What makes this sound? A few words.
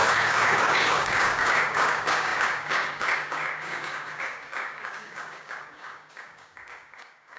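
applause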